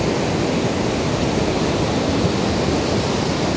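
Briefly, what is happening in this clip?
Ocean surf breaking and washing on a beach: a steady rushing that swells and eases slowly, with no other distinct sound.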